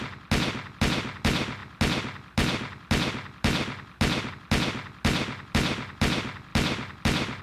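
A gun firing shot after shot in a steady rhythm, about two shots a second, each sharp crack followed by a short decaying ring.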